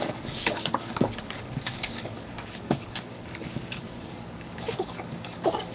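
Cardstock photocards, postcards and a paper album booklet being handled on a tabletop: scattered light taps of cards set down and picked up, with brief paper rustles as the booklet is flipped open.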